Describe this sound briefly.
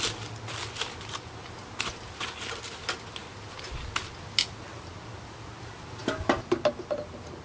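Metal grill tongs clicking and scraping against the grate of a Weber Go Anywhere charcoal grill as food is turned, in scattered short clicks.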